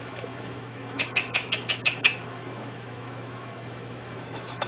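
Hush puppy batter frying in hot oil with a steady sizzle. A quick run of about seven sharp clicks comes about a second in, and two more near the end.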